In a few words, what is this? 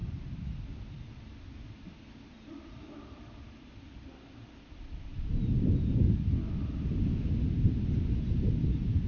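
wind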